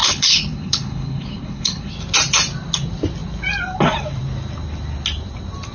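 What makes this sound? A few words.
cat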